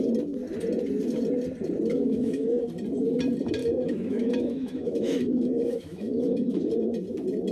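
Several racing pigeon cocks cooing at once, their calls overlapping into a steady chorus. These are widowhood cocks calling to their hens, worked up and keen before being basketed for a race.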